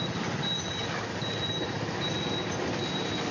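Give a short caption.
Steady street and traffic noise.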